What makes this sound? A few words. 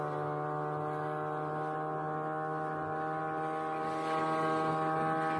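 boat engine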